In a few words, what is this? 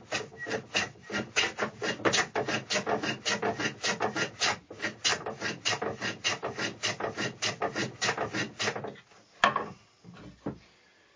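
hand plane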